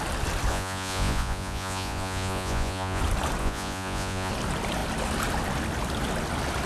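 River water flowing, a steady wash of noise with a low rumble underneath.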